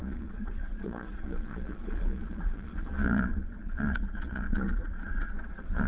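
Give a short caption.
Wind buffeting the microphone over water rushing along the hull of a Vaucluse Junior sailing dinghy moving through choppy water, with scattered brief splashes and knocks from chop against the bow.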